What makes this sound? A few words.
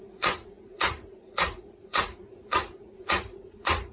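metronome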